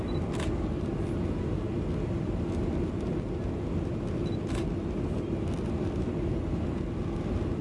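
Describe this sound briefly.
Cabin noise of a Boeing 737-800 climbing out just after take-off: the steady roar of the jet engines and airflow with a low hum underneath.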